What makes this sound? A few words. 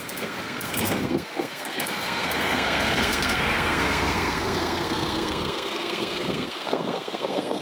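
bus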